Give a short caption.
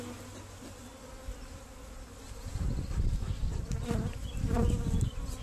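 Honeybees buzzing in numbers around a newly opened nuc box, a colony that is flying up after being disturbed.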